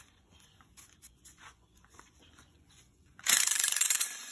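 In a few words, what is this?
power tool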